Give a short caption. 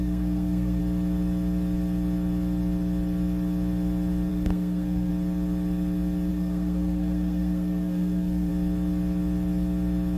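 Steady low electrical mains hum with a faint hiss and a few faint clicks: the noise floor of a silent archival film transfer, with no other sound.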